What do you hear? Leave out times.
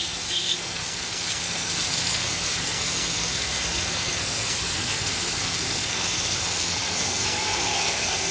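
Heavy rain pouring steadily onto a wet street, with the engines of passing auto-rickshaws and scooters running underneath.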